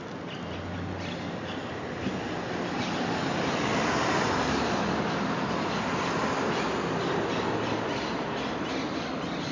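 Rumble of a passing heavy vehicle with rattles and small clicks. It swells to its loudest about halfway through and eases off near the end.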